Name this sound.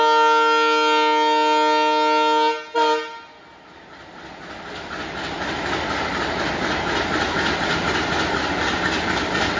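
diesel locomotive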